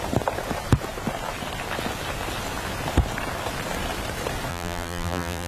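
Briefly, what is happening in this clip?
Steady rain with big drops striking a nearby surface as sharp, irregular ticks.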